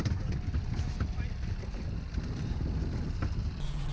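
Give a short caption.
Outboard motor running steadily at trolling speed on an aluminium fishing boat, a low rumble mixed with wind and water noise. A steady low hum from the motor comes through in the later part.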